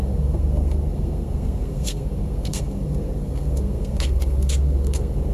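Light handling clicks and taps as AA batteries are picked up by hand, a few scattered and then a cluster between about four and five seconds in, over a low steady hum.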